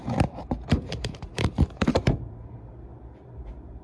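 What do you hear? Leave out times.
Handling noise from the camera being picked up and repositioned.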